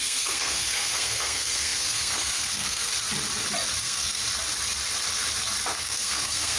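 Spiced onion-tomato masala paste sizzling steadily in oil in an aluminium pot while a steel spoon stirs it, the spoon scraping the pot now and then. The paste is being fried down until the oil separates.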